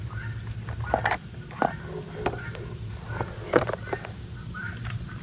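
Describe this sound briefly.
Chickens clucking.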